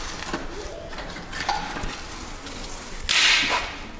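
Someone tending the firebox of a wood-fired brick stove to build up a strong fire: scattered faint knocks and rustling, then a short, louder rush about three seconds in.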